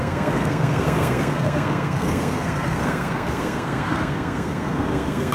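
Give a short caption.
Steady low background hum and noise, with no distinct event standing out.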